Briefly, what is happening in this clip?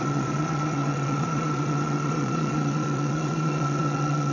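Desktop CNC lathe turning an aluminium blank at 2000 rpm: steady whine of the spindle and feed motors as the tool takes a light 0.2 mm contour pre-cut.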